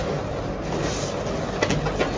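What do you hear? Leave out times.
Inflated latex balloons rubbing and squeaking against each other as they are pressed into a garland cluster, with a few light knocks.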